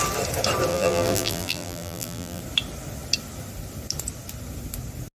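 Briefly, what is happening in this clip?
Potato-and-pea chips deep-frying in hot oil, sizzling with crackles and pops.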